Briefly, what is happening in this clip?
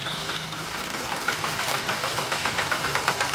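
Battery-powered ride-on toy tractor's drive motor and gearbox running under load with its rear wheel spinning in wet mud: a steady whirring rattle that slowly grows louder.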